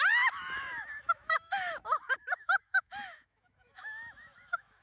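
Goose honking: one loud call, then a quick run of about ten short honks, and a few fainter honks about four seconds in.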